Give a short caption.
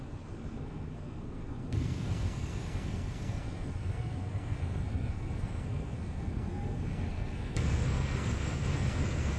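Steady low rumble of a Thames Uber Boat underway, its engines running with water rushing in the wake.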